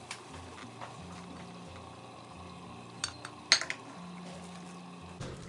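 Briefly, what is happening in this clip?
Hot fruit sauce poured from a metal pot onto a pudding in a glass baking dish and spread with a spatula: quiet pouring and scraping, broken by a few sharp clinks of metal on pot and glass.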